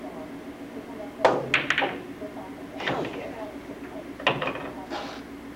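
Billiard shot on a pool table: a sharp clack of the cue ball being struck, then quick clacks of balls hitting one another, and a few more ball knocks a few seconds later. A steady low hum runs underneath.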